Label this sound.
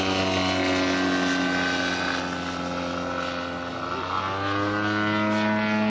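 model airplane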